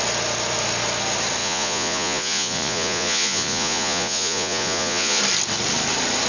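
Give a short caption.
LASKI F500H stump grinder with its engine running steadily.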